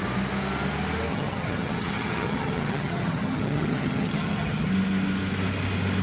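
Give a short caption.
Kubota DC70 rice combine harvester's diesel engine running steadily with a strong hum.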